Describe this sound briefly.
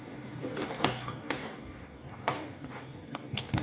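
Scattered small clicks and taps of thin wire and pliers being handled while stripping an RCA cable's ends.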